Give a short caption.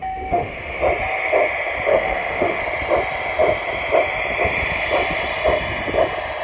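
Garden-scale model Climax locomotive and cars rolling along the track.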